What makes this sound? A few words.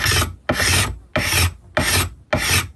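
scraper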